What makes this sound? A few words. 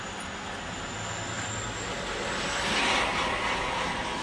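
car interior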